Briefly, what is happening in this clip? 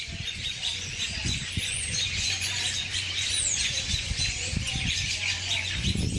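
A large flock of American robins calling, a dense, continuous chorus of chirps from many birds at once.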